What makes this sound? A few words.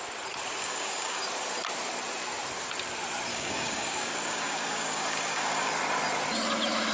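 vehicle engine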